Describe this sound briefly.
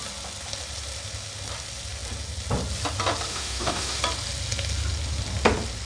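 Sliced onions sizzling in hot oil in a steel pot, sautéed with a wooden spatula that scrapes and clicks against the pot.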